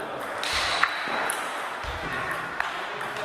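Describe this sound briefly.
Table tennis balls clicking off bats and tables, in an irregular scatter of sharp knocks from rallies at several tables, with voices talking in the background.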